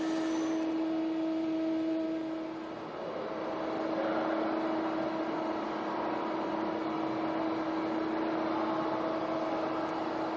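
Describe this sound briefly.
Doosan G220 CNC lathe running.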